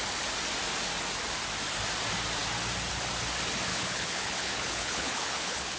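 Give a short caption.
Muddy floodwater rushing fast down a flooded lane: a loud, steady rush of water.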